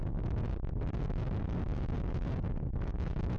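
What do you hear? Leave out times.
Loud, steady wind buffeting on the microphone of a camera mounted on a moving bicycle's handlebars, a dense low rumble with constant crackle from road vibration.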